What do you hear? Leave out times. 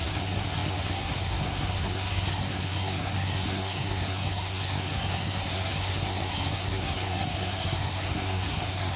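Steady drone of engine-driven pumps running without a break, with the continuous hiss and splash of a high-pressure water jet blasting into wet sand.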